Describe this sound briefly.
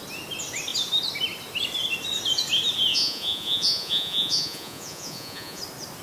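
Small birds chirping and twittering.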